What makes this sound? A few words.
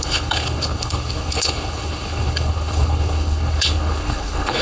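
battery holder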